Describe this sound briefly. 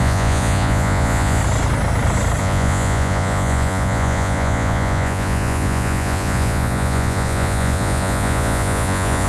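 A Volvo FH12 420's 12-litre straight-six diesel idling steadily.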